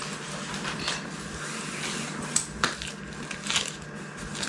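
Packaging being handled: scattered crinkles and light clicks, over a steady low hum.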